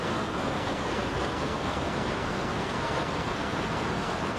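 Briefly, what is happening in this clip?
Creek water rushing over boulders in rapids: a loud, steady, unbroken roar of whitewater.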